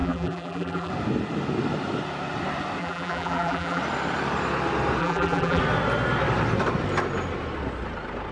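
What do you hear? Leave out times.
Large delivery truck's engine running as it drives in and stops.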